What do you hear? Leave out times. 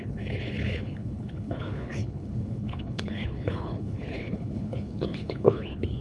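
A person whispering in short breathy phrases, with a few faint clicks between them.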